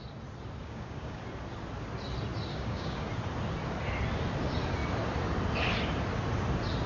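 Outdoor ambience fading in: a steady low background rumble with short bird chirps every so often.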